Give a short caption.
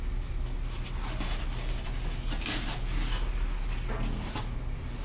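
Hands working the foam-insulated refrigerant line bundle of a mini-split indoor unit with a zip tie and white tape.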